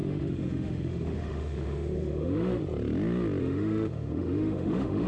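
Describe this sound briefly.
Single-cylinder four-stroke sport quad engine running hard, revs rising and falling over and over as the throttle goes on and off through a whooped-out track.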